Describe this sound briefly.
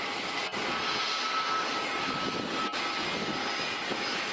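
Boeing 737 MAX's CFM LEAP-1B jet engines at taxi power as the airliner taxis past.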